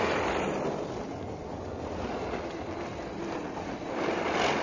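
Ground firework spraying a shower of sparks, hissing steadily, with the hiss swelling near the start and again near the end.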